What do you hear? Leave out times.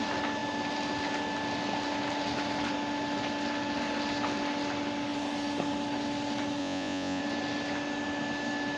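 Numatic Henry vacuum cleaner running steadily, a constant motor whine over suction hiss, as its wand sucks up small paper pieces from a carpet. A few faint clicks come through.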